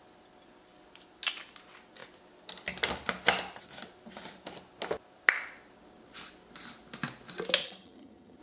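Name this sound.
liquid pouring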